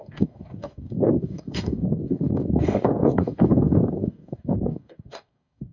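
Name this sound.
dog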